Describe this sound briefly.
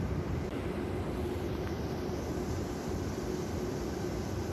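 Heavy floodwater rushing down a dam spillway with all its crest gates open and crashing into the river below: a loud, steady rush of water.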